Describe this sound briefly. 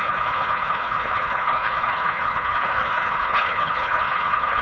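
Model diesel locomotive's sound system.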